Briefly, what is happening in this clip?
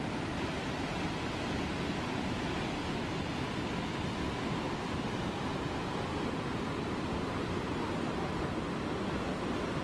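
The Lower Falls of the Yellowstone River, heard up close from the brink where the river pours over the edge.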